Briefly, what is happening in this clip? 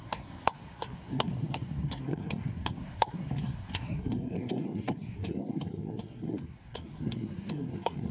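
Wooden pestle pounding red chilies and garlic in a mortar.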